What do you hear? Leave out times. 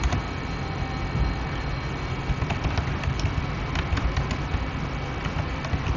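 Computer keyboard being typed on in short irregular bursts of faint key clicks, over a low steady hum.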